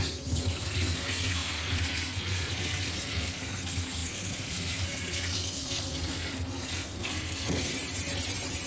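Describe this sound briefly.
Handheld shower head spraying water steadily onto a wet cat in a bathtub.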